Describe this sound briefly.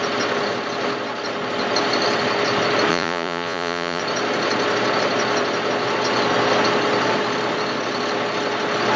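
Ford F-750 bucket truck's engine running steadily with the PTO engaged, driving the Terex Hi-Ranger aerial boom's hydraulics as the boom is lowered toward its stowed position.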